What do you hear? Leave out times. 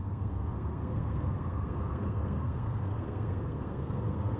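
A vehicle running close by.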